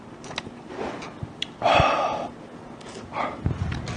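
A person lets out one heavy breath about two seconds in, with light clicks of chopsticks against a metal pan around it.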